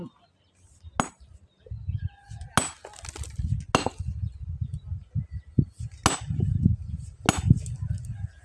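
Small sledgehammer striking a large stone, seven sharp blows one to two seconds apart, each with a brief bright ring of steel on rock, as the stone is broken apart.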